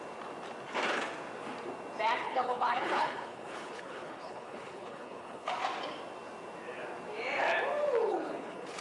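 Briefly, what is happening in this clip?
Short, indistinct calls from voices, heard in scattered bursts over a steady hiss of hall noise.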